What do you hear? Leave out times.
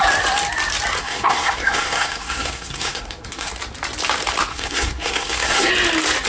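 Packaging crinkling and rustling as a package is unwrapped, with scattered small clicks.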